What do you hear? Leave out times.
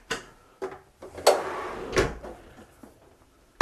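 Wooden cabinet doors being opened and handled.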